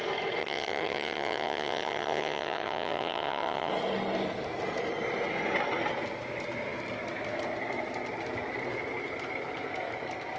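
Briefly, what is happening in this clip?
Sound-fitted model Class 37 diesel: its DCC decoder plays the locomotive's engine running under power through a small onboard speaker, along with the model train running on the track.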